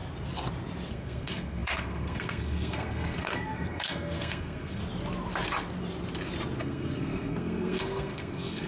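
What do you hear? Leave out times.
Irregular sharp clicks and scrapes of a small plastic scoop against a plastic pot as potting soil is scooped and pressed in.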